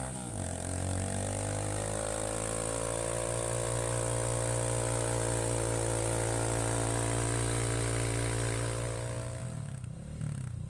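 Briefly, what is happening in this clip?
Motorcycle engine running hard under load as its rear tyre drives the friction wheel and long shaft of a flour mill, its speed rising and falling.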